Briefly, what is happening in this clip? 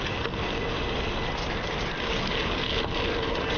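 Gravel bike rolling on a dirt and gravel trail: steady rumble from its 38 mm Panaracer GravelKing SS tyres, with the bike rattling and clicking over the rough ground.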